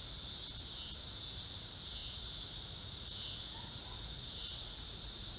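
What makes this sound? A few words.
insects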